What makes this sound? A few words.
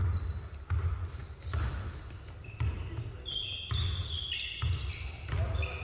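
basketball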